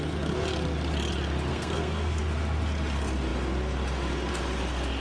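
Busy street traffic, with a steady low engine rumble from a vehicle running close by.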